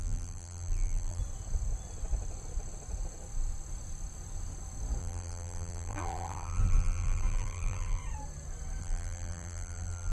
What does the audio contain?
Soundscapes > Nature
Sounds recorded on a farm, using a Zoom H5. Chickens, bugs, light wind, trucks out in the distance. The ambiance of a warm late summer day.